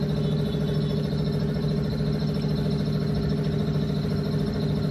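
A machine motor running steadily in a tyre shop, with a constant low hum and a high whine over it.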